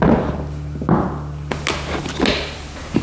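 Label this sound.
plastic case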